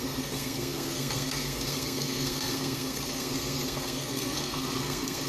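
Chicken pieces frying in a pan with a steady sizzle, while a spoon stirs in a little red sauce. A low steady hum runs underneath, and the spoon makes a few faint clicks against the pan.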